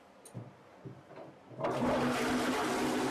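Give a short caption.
A few small paper rustles.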